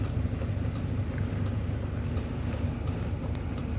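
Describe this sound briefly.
City bus driving, heard from inside the cabin: a steady low engine and road rumble.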